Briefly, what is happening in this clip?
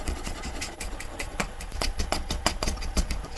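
Cleaver chopping garlic cloves on a wooden cutting board.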